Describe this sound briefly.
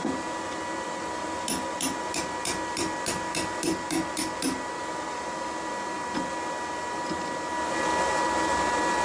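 Blacksmith's hand hammer striking the steel of a pair of knife tongs on an anvil: one knock.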